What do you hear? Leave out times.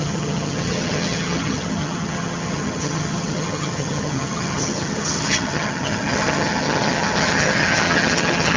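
Heavy diesel trucks hauling excavators drive past on a road, with motorbike traffic.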